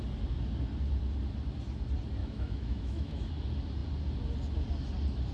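Steady low engine and road rumble heard from inside a moving bus.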